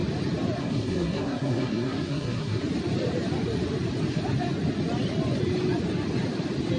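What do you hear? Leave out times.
Steady low rushing of the fast-flowing Bhagirathi river, loud throughout.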